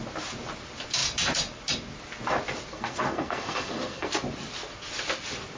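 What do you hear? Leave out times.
Sheet of paper being loaded into a 1964 Olympia SM-9 manual typewriter: the paper rustles as it is handled, with irregular clicks and clunks from the platen and carriage as the sheet is fed in and set.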